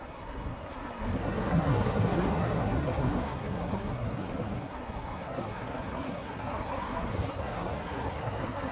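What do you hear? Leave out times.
Ocean waves in steady surf.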